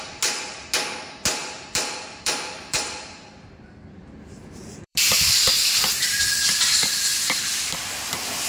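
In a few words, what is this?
hammer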